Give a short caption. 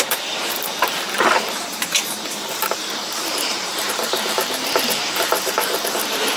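Irregular metal clinks and knocks as a ball bearing on a bolt and a steel rod are handled against a steel machinist vise.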